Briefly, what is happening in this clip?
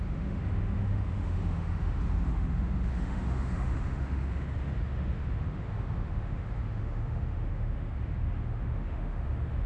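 Steady road vehicle noise: a continuous low rumble and hiss of traffic or a moving vehicle.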